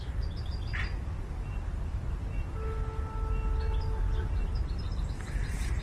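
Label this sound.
siskin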